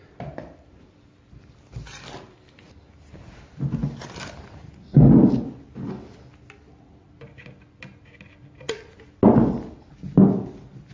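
Gloved hands handling engine parts on a wooden workbench: a string of dull knocks and clunks as parts are moved and set down, the loudest about five and a half seconds in, with two more a second apart near the end.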